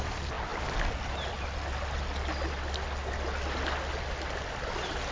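Shallow river water running over rocks: a steady rush of current with a low undertone.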